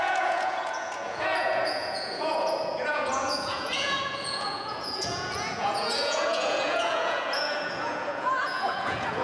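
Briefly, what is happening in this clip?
A basketball bouncing and being dribbled on a hardwood gym floor during play, with players and spectators calling out and talking throughout, all echoing in a large gym hall.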